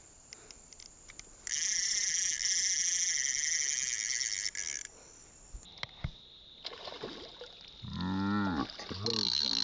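Spinning reel's drag buzzing for about three seconds as a hooked smallmouth bass pulls line against it. Near the end a man's low, wavering voice is heard while the fish splashes at the surface.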